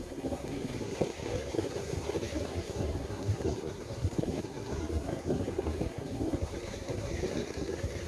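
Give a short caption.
Strong gusting wind buffeting the microphone, with surf breaking on the beach.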